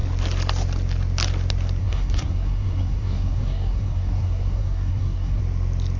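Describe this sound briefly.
A steady low mechanical hum runs throughout.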